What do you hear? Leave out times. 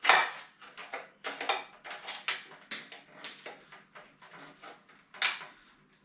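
Hand tools and bike components clicking, clinking and knocking irregularly as a triathlon bike is stripped down.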